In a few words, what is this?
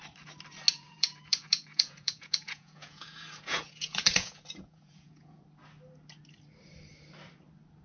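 carburetor cleaning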